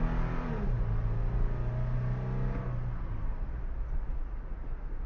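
Toyota 4Runner's 4.0-litre V6 heard from inside the cabin, pulling hard under acceleration: the revs climb, drop about half a second in as the automatic upshifts, climb again, then ease off about two and a half seconds in, leaving steady road and tyre noise.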